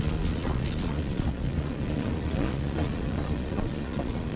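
Open-top coal cars of a CSX freight train rolling past: a loud, steady rumble of steel wheels on rail.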